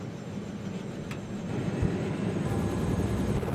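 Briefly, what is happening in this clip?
Helicopter running close by.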